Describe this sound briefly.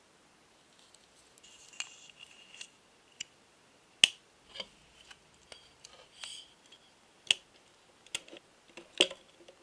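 Small metal and plastic parts of a model engine kit being handled and fitted by hand: scattered sharp clicks and taps of tweezers, screws and parts, with a few short stretches of scraping between them.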